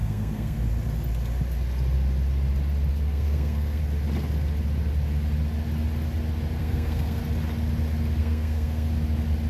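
Vehicle engine running steadily under load as it climbs a steep, winding road, heard inside the cabin with road noise: a constant low hum that gets a little louder about two seconds in.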